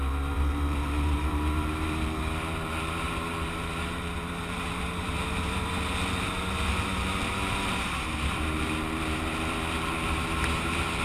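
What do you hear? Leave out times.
Kreidler moped's small two-stroke engine running under way.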